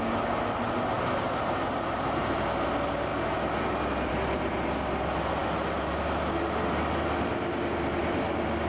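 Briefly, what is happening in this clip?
A diesel train's engines running steadily.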